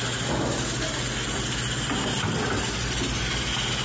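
Wooden spoon stirring sugar in a metal saucepan on a gas stove, with a few soft scrapes and taps over a steady low hiss.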